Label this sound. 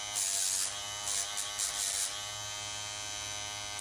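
nail grinder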